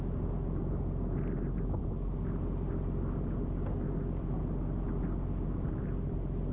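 Steady drone of a pole-and-line tuna boat's engine and water-spray pumps, mixed with the hiss of water jets spraying onto the sea and brief splashes now and then.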